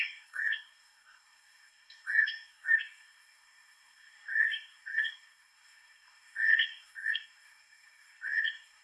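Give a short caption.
Elegant crested tinamou calling.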